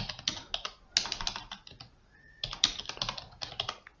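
Typing on a computer keyboard: two quick runs of keystrokes with a short pause about two seconds in.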